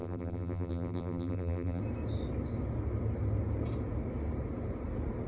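Low, steady wind rumble on the microphone, with a few faint, high bird chirps in quick runs about a half to three and a half seconds in.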